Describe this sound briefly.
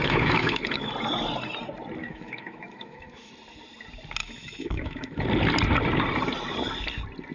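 Scuba diver breathing through a regulator underwater.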